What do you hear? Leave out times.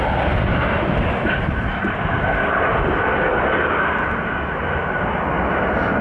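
Landing airliner jet engines heard from beside the runway.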